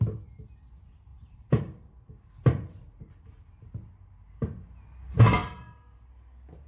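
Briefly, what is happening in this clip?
Steel tire iron knocking and prying against the steel rim while working the bead of a 275/70R22.5 truck tire over an 11.75-inch wheel: a series of sharp clunks.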